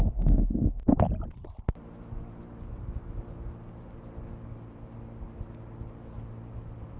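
Muffled underwater sloshing and gurgling of a largemouth bass being released, which cuts off sharply about one and a half seconds in. After that comes a quieter, steady whir of a spinning reel being cranked to retrieve the bait.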